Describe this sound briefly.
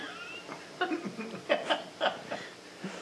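Scattered light laughter and chuckling in short, irregular bursts.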